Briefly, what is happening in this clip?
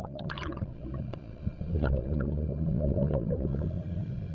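Muffled underwater sound of scuba diving: regulator breathing and rushing exhaust bubbles.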